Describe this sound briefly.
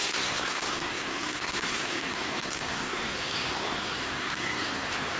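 Roe deer fawn moving through dry leaf litter as it settles down to lie.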